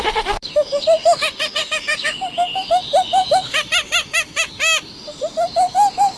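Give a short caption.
A run of separate animal calls, one clip after another.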